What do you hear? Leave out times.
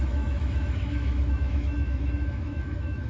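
The rear GE AC44CW distributed-power locomotive of a Union Pacific freight train rumbles past and fades as the train clears the crossing. The grade-crossing bell rings steadily throughout.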